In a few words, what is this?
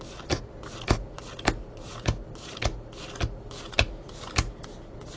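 trading cards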